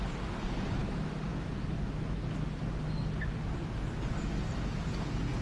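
Steady low rumble of outdoor background noise with a faint, even hum underneath.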